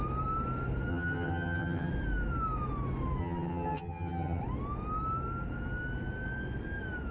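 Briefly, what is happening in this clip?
Emergency-vehicle siren in wail mode.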